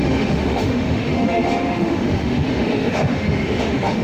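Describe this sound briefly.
Express-train passenger coaches rushing past at speed through a station: a loud, steady rumble of wheels on rail with repeated clacks as the wheels cross rail joints.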